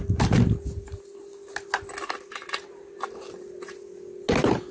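Metal clicks and clatter of a T-handle spark plug wrench being worked on a chainsaw's spark plug to unscrew it, with a cluster of clicks in the first second, scattered small ticks, and a brief louder clatter about four and a half seconds in.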